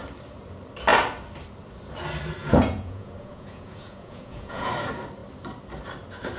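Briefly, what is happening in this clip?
Kitchen clatter on a wooden table: a knife, wooden cutting boards and a pot being handled and set down, heard as separate knocks and clinks.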